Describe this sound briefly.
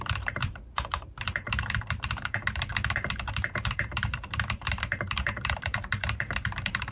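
Continuous fast typing on a Bahm Studio Droplet mechanical keyboard with lubed linear switches (Cherry MX Black housings with Tecsee Vintage stems) and Maxkey Ka keycaps: a dense run of keystrokes with a few short pauses.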